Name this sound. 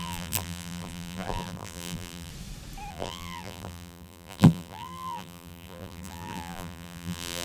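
kitten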